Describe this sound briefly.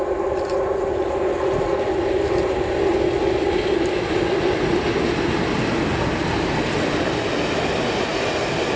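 Two Class 37 diesel locomotives, each with an English Electric V12 engine, hauling a test train past at speed.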